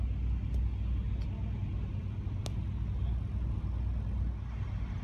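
Steady low hum of an engine running, with a few faint clicks.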